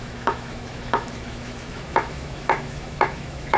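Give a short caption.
Chef's knife chopping avocado on an end-grain wooden butcher block.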